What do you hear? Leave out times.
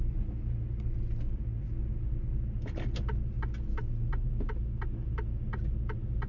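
Mercedes-Benz truck driving, its engine drone and road rumble steady and low.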